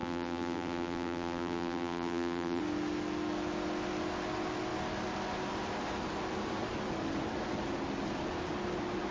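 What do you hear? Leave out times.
A stock car's V8 engine running hard at speed, heard from inside the car.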